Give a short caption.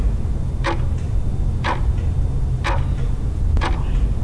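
Wall clock ticking steadily and evenly, over a low steady room hum.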